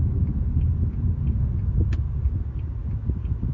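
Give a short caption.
Car in motion.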